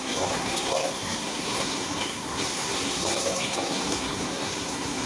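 Milk trickling and dripping from a squeezed plastic pouch into a jug, with faint crinkles and ticks from the pouch being handled.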